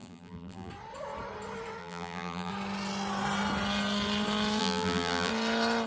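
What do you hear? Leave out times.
Drift car engine running at high revs while it slides through a corner, tyres squealing.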